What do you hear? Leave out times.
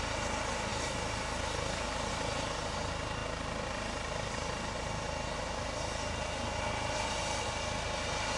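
Eurocopter EC135 helicopter running on the ground before takeoff: an even turbine whine of several steady tones over rotor and engine noise.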